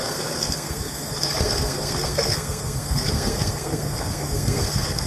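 Wind rumbling on the microphone, with faint small splashes of water stirred by a hand in a plastic tub.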